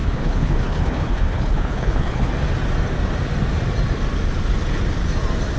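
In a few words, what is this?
traffic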